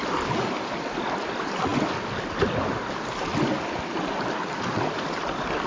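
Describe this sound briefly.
Creek water rushing over a shallow riffle around a kayak.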